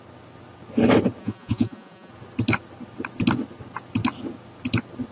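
A computer mouse clicking: a faint, irregular series of about a dozen sharp clicks, several of them in quick pairs, starting about half a second in.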